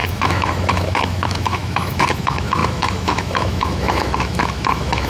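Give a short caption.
A horse's hooves clip-clopping at a walk on a paved road.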